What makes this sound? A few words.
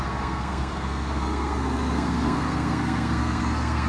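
engine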